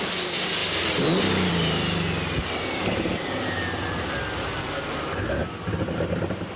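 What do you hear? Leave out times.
Light Super Stock pulling tractor's engine under full power on a pull.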